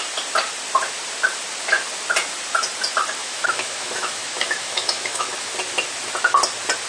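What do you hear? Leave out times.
Filtered water dripping from the bottom of a stacked tuna-can sand, gravel and activated-carbon filter into a glass of water.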